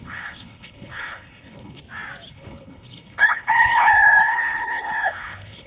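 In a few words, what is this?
rooster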